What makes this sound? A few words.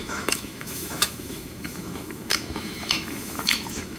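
paper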